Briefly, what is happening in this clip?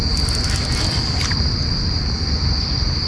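Steady, high-pitched drone of an evening insect chorus over a constant low rumble.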